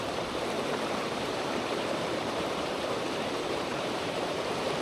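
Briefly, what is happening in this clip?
Mountain stream rushing over boulders and small rapids, a steady, unbroken sound of flowing water.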